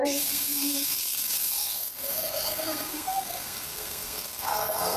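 Bosch GWS 7-100 angle grinder running free with no disc fitted, test-run after a bearing box replacement: a steady hissing whir from the motor and fan that starts suddenly just after the start and dies away near the end.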